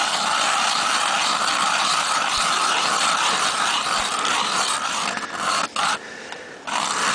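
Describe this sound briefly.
Hand-crank ice auger grinding and scraping as its blades cut down through lake ice, in a rhythmic churn that stops briefly a few times.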